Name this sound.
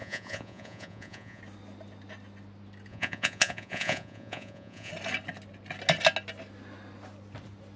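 power tool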